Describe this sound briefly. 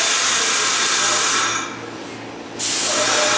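Two loud bursts of compressed air hissing from a Pullman-Standard R46 subway car standing at the platform.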